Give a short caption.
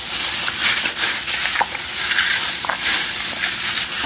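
Irregular wet squelching and crinkling as hands in thin plastic gloves knead marinade into raw pork chops in a glass bowl, with a few small clicks.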